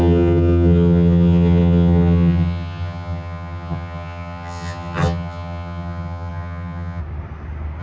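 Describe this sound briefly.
2019 Ford Mustang GT's 5.0-litre V8 under hard acceleration, heard from inside the cabin.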